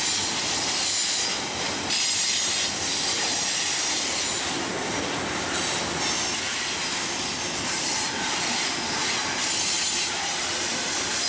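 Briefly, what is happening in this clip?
Double-stack container train rolling by on a curve: steel wheels squealing against the rail with a steady rumble and clatter of the cars.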